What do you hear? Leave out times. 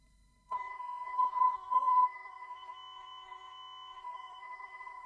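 Steady single-pitched test tone from the PNI HP55 CB radio's loudspeaker: the radio receiving the test equipment's tone-modulated signal.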